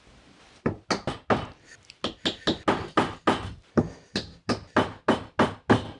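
Hammer tapping small wooden mitre keys into the slots across a mitred wooden corner. It is a rapid, even run of about fifteen sharp blows, some three a second, starting about half a second in.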